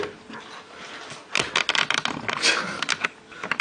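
A rapid run of short clicks and taps, starting about one and a half seconds in and coming in two quick clusters, with a few more near the end.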